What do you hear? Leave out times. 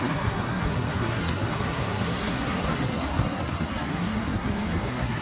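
Street traffic: cars and taxis running past on a narrow city street, a steady noise without pauses.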